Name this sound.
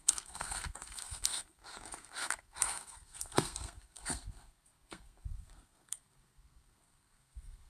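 paper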